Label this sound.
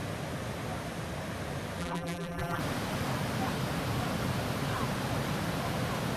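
waterfall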